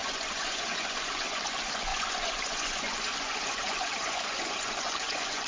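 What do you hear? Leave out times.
Steady trickling, running water of an aquarium tank's circulation, an even hiss with no distinct splashes or knocks.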